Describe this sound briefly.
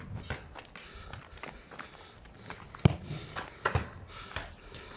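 Small football being kicked and tapped along asphalt, with footsteps. There are several sharp thuds.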